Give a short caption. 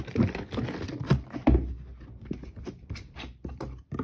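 Plastic fabric-softener bottles being handled: a run of clicks, knocks and plastic crinkles that thins out.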